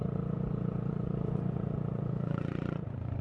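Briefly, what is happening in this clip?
Yamaha SR400's air-cooled single-cylinder engine running steadily under way through a Goods tapered cone slip-on muffler.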